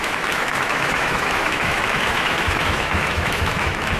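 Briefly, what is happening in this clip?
Audience applause in a concert hall.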